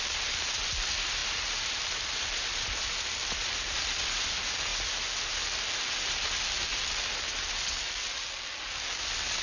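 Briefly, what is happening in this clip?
Emergency road flare burning with a steady hiss, with a low rumble underneath.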